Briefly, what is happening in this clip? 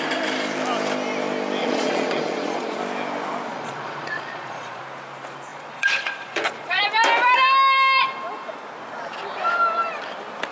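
Shouts and calls from players and spectators at a youth baseball game, in loud bursts.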